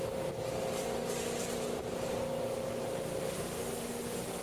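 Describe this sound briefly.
Ski boat's engine running steadily at towing speed, with the rush of water and wake.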